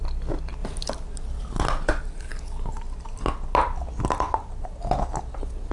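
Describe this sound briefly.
Close-miked biting and chewing of a bar of black slate clay softened by soaking in boiling water: sharp crunches in irregular clusters.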